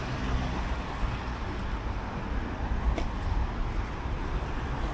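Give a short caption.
Road traffic going by: a steady rumble of vehicles.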